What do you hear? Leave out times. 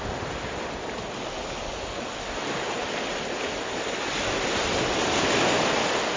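Sea waves breaking and washing up a pebble beach.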